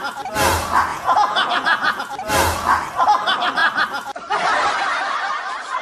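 Laughter: the same short laugh repeats about every two seconds, each time opening with a sudden noisy burst. About four seconds in, a different stretch of laughter takes over.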